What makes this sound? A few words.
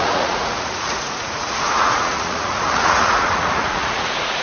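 rushing water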